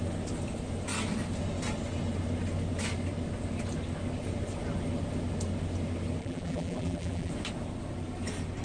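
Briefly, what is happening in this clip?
Kitchen background sound.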